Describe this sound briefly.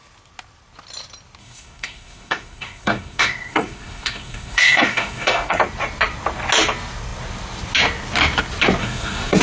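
Cordless drill driving bolts into a galvanized steel solar-panel mounting rail.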